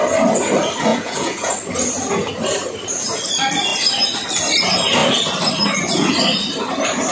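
Small birds chirping, a cluster of short high calls through the middle, over a steady background of street noise.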